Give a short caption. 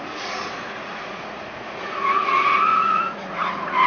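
Autocross car's engine running as it drives a cone course, with its tires squealing through the turns.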